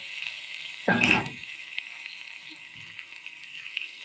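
Hot tadka oil with whole dried red chillies and cumin seeds sizzling on the surface of kadhi, the sizzle fading away. A sharp clink comes at the very start, and a short, louder stirring sound about a second in as a spatula works the tempering in.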